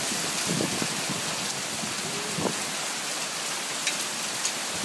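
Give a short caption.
Heavy rain pouring down, a steady dense hiss with occasional sharp ticks of drops striking hard surfaces.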